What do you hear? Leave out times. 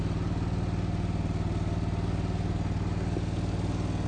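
Cub Cadet 1450 garden tractor's single-cylinder Kohler engine, cold-started after sitting about a month.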